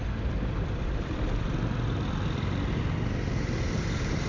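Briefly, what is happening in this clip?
Wind rushing over the microphone while riding, with a Honda CRF motorcycle's engine running underneath as one steady loud rumble.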